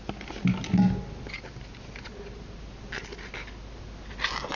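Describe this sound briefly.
Scattered taps, clicks and knocks of small plastic toy pieces, glitter and sequins being handled and set into a glass dish.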